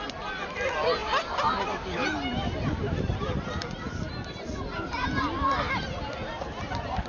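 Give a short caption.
Many overlapping voices of spectators and players calling and chattering at once, with no single speaker standing out.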